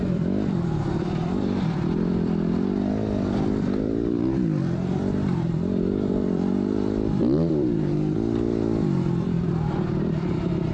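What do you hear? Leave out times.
Sur Ron electric dirt bike's motor whining, its pitch rising and falling over and over as the throttle is worked along the trail, over steady noise from riding.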